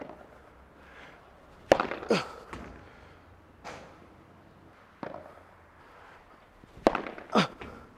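Padel ball hits: sharp pops of a ball struck by a Cork Supreme II Control padel racket. Two loud smashes come about 2 and 7 seconds in, each followed about half a second later by another loud impact, with lighter hits and bounces between them.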